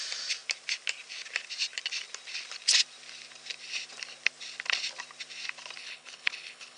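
Handling noise of a camera being taken off its tripod and held by hand: irregular light clicks and rustles, with one loud sharp click about halfway through.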